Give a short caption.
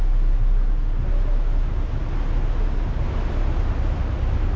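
Fishing boat's engine droning under a rushing hiss of wind and water.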